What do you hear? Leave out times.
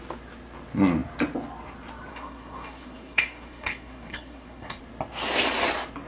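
Close-up eating sounds of jjajang ramen noodles: chewing and small clicks of chopsticks against a bowl.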